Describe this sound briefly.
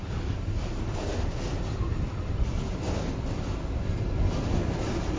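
Loaded Falns iron ore hopper wagons of a freight train rolling past close by.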